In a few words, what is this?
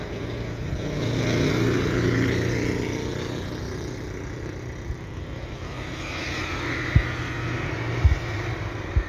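engine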